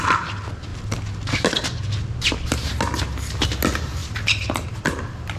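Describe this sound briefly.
Pickleball rally.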